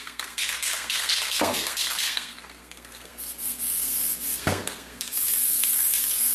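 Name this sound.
spray paint can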